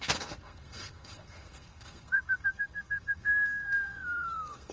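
A person whistling to call a dog: seven short, quick whistle notes, then one long whistle that slowly falls in pitch. A brief rustling thump comes just before, near the start.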